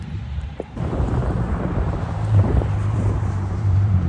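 Wind buffeting a phone's microphone, a loud, rough low rumble that starts about a second in and carries on.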